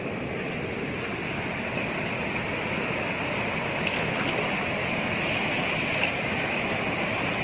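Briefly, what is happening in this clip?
River water rushing steadily over rock rapids.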